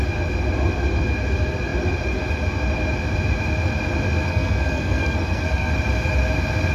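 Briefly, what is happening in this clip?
Athens metro train approaching through the tunnel and running into the station, with a low rumble throughout.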